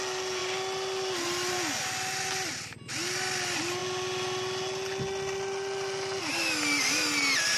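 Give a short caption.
Electric motors of a Huina radio-controlled model excavator whining as the boom, arm and bucket move. The whine swoops up at each start and down at each stop and shifts between two pitches.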